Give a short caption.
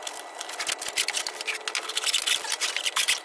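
Thick power cable being uncoiled and handled: a dense run of irregular rustles and light clicks as the cable jacket rubs and knocks.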